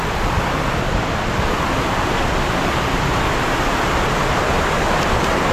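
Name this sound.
river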